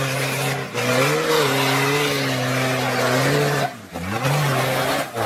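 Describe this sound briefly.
Off-road 4x4's diesel engine revving hard under heavy load on a steep climb, its pitch rising and falling with the throttle. Thick black smoke shows it is being worked at full load.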